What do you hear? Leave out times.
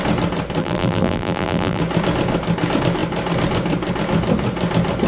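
Treadle sewing machine stitching steadily at a fast, even pace as it does free-motion embroidery fill on hooped fabric.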